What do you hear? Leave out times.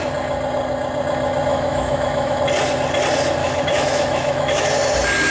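Built-in simulation sound of a Fisca 1/20 scale RC dump truck playing through its small speaker: a running truck engine, with several short hisses like air-brake releases and a few short reversing-style beeps, as the toy drives about.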